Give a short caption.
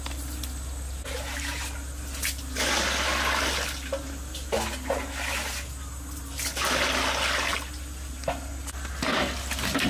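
Water splashing and trickling in a metal basin as vegetables are washed.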